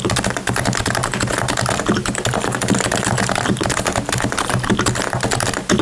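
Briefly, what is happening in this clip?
Continuous typing on a Topre Realforce R3 45 g silent electrostatic capacitive keyboard: a dense stream of keystrokes with a few short pauses.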